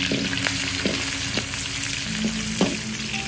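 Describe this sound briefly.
Sliced shallots, garlic, chillies, lime leaves and galangal hitting hot oil in an aluminium wok, sizzling hard from the moment they land. A metal spatula clicks and scrapes against the wok several times as they are stirred.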